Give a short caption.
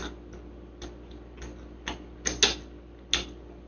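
Close-miked eating sounds: irregular wet mouth clicks and lip smacks of someone chewing food.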